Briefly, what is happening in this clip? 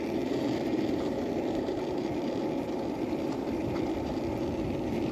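Skateboard wheels rolling over asphalt.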